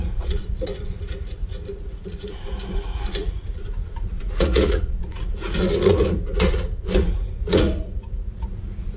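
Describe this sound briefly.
Sheet-metal parts of an Allen-Bradley 8520 operator panel's chassis knocking, clicking and scraping as an LCD retrofit panel is handled and seated in the metal frame, with a steady low hum underneath.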